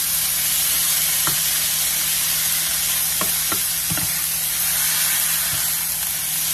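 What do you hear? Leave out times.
Ground beef sizzling in oil in a hot nonstick frying pan as a plastic spatula stirs and breaks it up, with a steady hiss and scattered taps and scrapes of the spatula against the pan.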